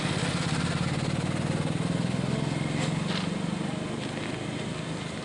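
Motorcycle engine passing by, growing louder to about a second in and then fading away.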